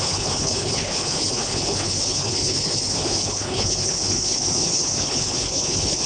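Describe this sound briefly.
Small automatic flour mill running, a steady mechanical hum and whir.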